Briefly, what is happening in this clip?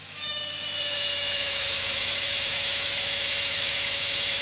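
Olive tree trunk shaker at work: its engine runs steadily.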